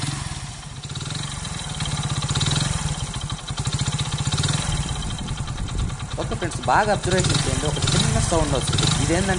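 Hero Splendor Plus 100cc single-cylinder four-stroke motorcycle engine catching right at the start and then idling with an even chug. It is being run to show the crank noise it has developed at 18,000 km.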